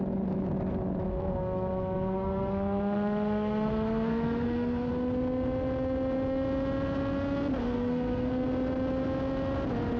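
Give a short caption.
Sport motorcycle engine at track speed, heard from a tail-mounted onboard camera with wind rush underneath.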